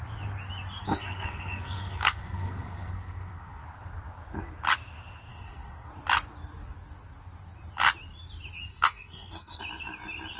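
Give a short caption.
Outdoor ambience with songbirds chirping in two spells, a steady low rumble underneath, and five sharp clicks spread through it.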